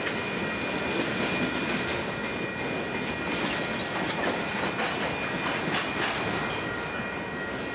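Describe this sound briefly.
Freight cars of a Union Pacific mixed freight train rolling steadily past: the rumble and clatter of steel wheels on the rails.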